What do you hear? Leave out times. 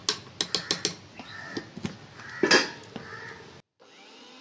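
A spoon clinks and scrapes against a small stainless-steel mixer-grinder jar as cocoa powder is tipped in, giving a few sharp knocks.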